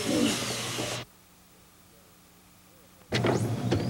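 Room noise with faint voices that cuts off abruptly about a second in, leaving about two seconds of near silence with only a faint steady hum, before room noise and a spoken "OK?" return near the end.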